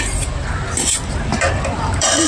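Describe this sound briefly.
Metal spoons scraping and clinking against tin cans and a metal tray as grilled egg is scooped out of the cans, in scattered short clicks.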